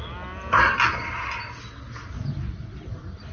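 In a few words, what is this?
livestock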